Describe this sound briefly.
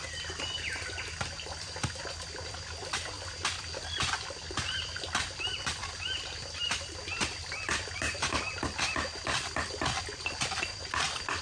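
Metal tool striking a concrete slab by hand.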